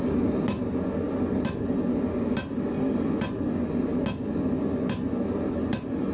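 Hand-hammer blows on a red-hot 10 mm round steel bar laid on a hot-cut tool at the anvil, cutting the bar to length: seven evenly spaced strikes, about one a second, over a steady background hum.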